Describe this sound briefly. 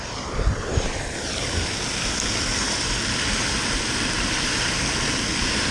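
Steady hiss of water spraying from a pond fountain, with wind on the microphone.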